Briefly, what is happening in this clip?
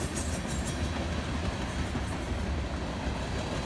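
Freight train of covered hoppers and boxcars rolling past close by: a steady din of steel wheels on the rails.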